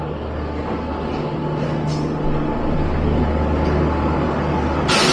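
An Indian Railways electric locomotive rolling slowly into the platform at the head of a passenger train, with a steady low hum and rumble. A single knock comes about halfway through, and near the end a sudden loud hiss starts.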